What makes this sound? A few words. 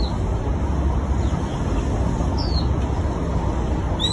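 magpie-robin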